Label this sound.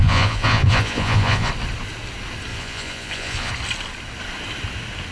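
microphone handling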